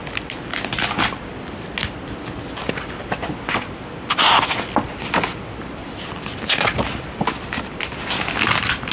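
A hardcover picture book being opened and its paper pages turned by hand: soft rustling and swishing with small clicks and taps, a few separate page turns.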